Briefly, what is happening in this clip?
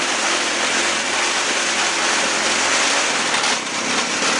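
Horn of a homemade rail draisine moving along the track.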